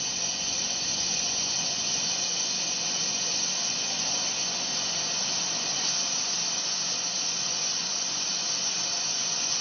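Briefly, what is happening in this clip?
Heavy CNC roll-turning lathe taking a cut on a large grooved metal roll, the tool shearing hot chips off the spinning workpiece. It makes a steady high-pitched whine with hiss that barely changes.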